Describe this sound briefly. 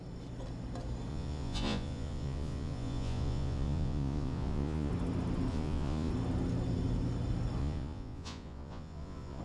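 Steady low hum of restaurant kitchen equipment, with a few sharp clatters of metal utensils and dishes being handled.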